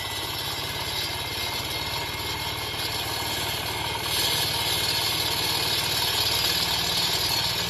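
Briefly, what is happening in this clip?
Asphalt cutter driven by a swapped-in Dongfeng single-cylinder diesel, running steadily while its blade cuts the road surface under a stream of water.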